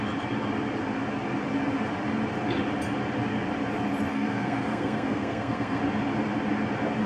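Electric kettle heating water, a steady rumbling hiss.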